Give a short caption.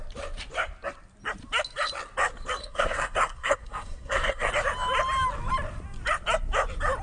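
Many chained sled dogs in a kennel yard barking at once, the barks overlapping without a break.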